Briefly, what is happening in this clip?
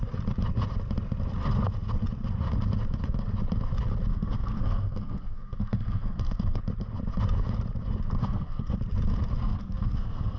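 Steady wind rumble buffeting the microphone while moving fast downhill, with a constant hiss above it.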